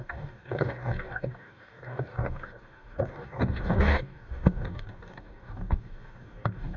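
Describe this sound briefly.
Water slapping and splashing against a small boat's hull, with irregular knocks and bumps of the loose camera against the hull.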